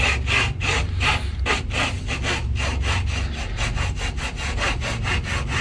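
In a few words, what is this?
hacksaw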